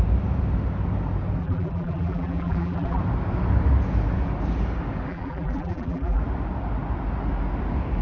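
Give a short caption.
Steady outdoor traffic and vehicle noise, an even rush.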